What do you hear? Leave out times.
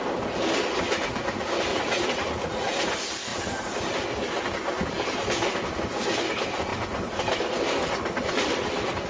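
Southern Pacific 4449, a GS-4 steam locomotive, blowing its steam whistle in long blasts of several notes at once as it approaches at speed.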